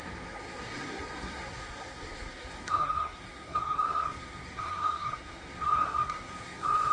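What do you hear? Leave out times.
Snow-plowing wheel loader's engine running.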